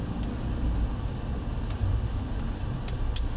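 A car driving at low speed, heard from inside the cabin: a steady low rumble of engine and road noise. A few sharp clicks stand out against it at irregular moments.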